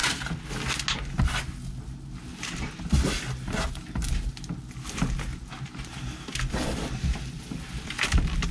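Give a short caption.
Hands digging and scooping damp worm-bin bedding of castings and shredded paper into a mesh sifting pan: irregular rustles and soft thuds with each handful.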